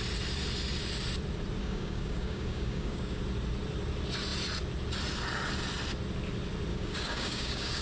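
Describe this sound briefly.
Aerosol can of brake cleaner hissing in a series of sprays into a throttle body to clean out its dirty bore.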